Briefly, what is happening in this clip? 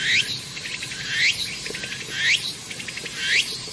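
A cicada singing.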